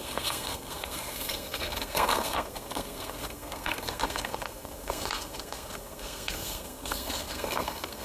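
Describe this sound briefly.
Paper being folded and creased by hand to set a paper airplane's wing folds: faint, irregular rustling, scraping and crisp little snaps of the paper.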